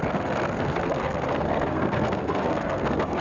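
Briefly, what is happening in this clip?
Steady rushing wind and tyre noise of a car moving at speed, heard from inside the car, with wind buffeting the microphone.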